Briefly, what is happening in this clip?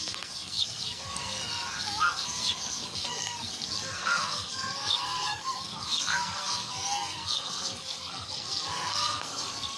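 Mixed bird calls from a flock of waterfowl and small birds: geese honking again and again, over continual high chirping.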